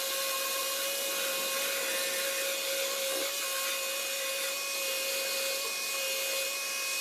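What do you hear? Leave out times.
Random orbital sander with a hose-connected dust extractor, running steadily as it sands the old paint off a wooden beehive box: a steady whine over a broad hiss of sanding and suction.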